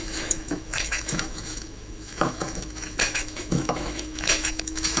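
Scissors snipping raffia strands: a few sharp snips spaced about a second apart, with a brief louder noise near the end.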